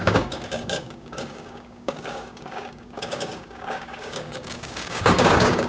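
A spatula scraping and turning chopped pecans on a metal baking sheet in a pulled-out oven rack, with clunks from the oven door and rack. The scraping and rattling grows louder about five and a half seconds in.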